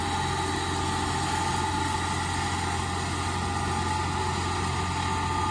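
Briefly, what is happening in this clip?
Eicher 557 tractor's diesel engine running steadily under load while driving a PTO mulcher that shreds rice straw. A constant high whine sits over the engine's low drone.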